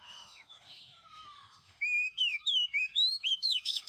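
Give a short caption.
Oriental magpie-robin singing.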